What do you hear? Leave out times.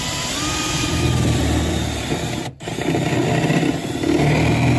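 Milwaukee cordless drill with a step bit cutting a hole through the sheet-metal panel of a mini-split outdoor unit.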